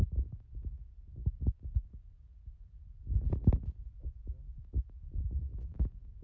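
Irregular muffled thumps and knocks with low rumbling, like a phone's microphone being handled or rubbed. The loudest cluster comes about three seconds in. The rumble goes with the stream's sound dropping out.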